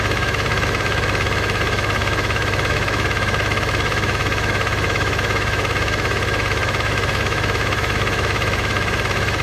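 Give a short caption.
Steady mechanical hum and whir that does not change, with a low hum and a few steady higher tones.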